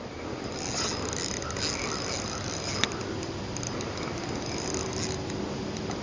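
Spinning reel being cranked, its gears whirring steadily as line is wound in on a hooked fish, with a sharp click about two and a half seconds in.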